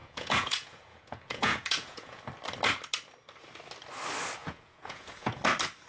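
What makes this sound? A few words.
point driver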